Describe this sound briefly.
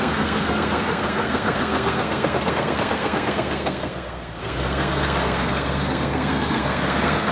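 John Deere 650J LGP crawler dozer's diesel engine running as the dozer drives and turns, its pitch rising and falling again and again with the throttle.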